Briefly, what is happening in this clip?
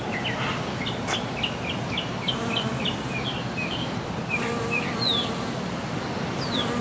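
Small birds chirping: scattered short, high chirps and quick sliding notes throughout.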